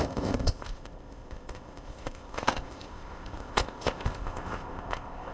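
Hands handling a cardboard shipping box: a brief rustle at the start, then scattered sharp taps and knocks at irregular intervals.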